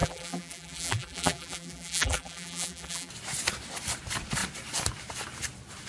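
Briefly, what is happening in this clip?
A cloth rubbing and buffing a small hardwood pipe freshly coated in beeswax rub.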